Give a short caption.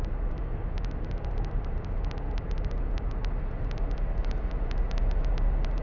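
Car driving along a paved road.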